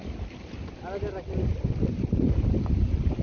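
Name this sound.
sheep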